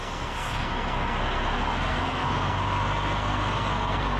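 Diesel engine of an Oshkosh concrete mixer truck running, with a steady whine over it; the low rumble gets louder about two seconds in.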